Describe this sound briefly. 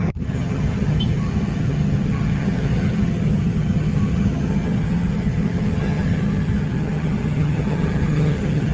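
Steady road traffic noise from passing vehicles.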